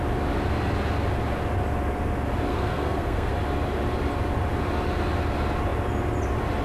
Soundscapes > Urban
A Spring Day With Machinery and Birds In A Residential Neighborhood-003
This is the last part of a 3 part field recording made one spring day of a residential neighborhood featuring road work and lots of chirping birds. This last part is not very busy.